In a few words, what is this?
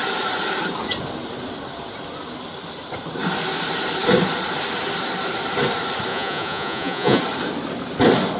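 steam locomotive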